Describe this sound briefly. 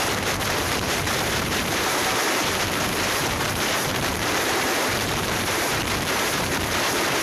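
A Tamil thappu (parai) frame-drum ensemble drumming without a break, so loud it overloads the microphone into a distorted wash of sound.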